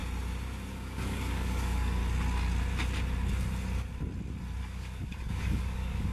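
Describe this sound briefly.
John Deere 2850's four-cylinder diesel engine running steadily under load while pulling a disc harrow.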